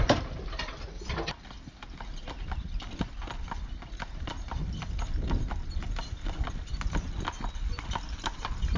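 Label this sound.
horse hooves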